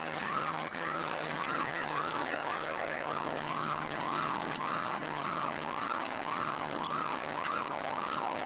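Police car siren in a fast yelp, its pitch rising and falling about twice a second without a break.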